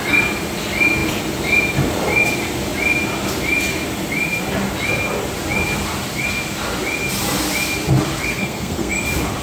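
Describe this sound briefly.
Factory floor noise.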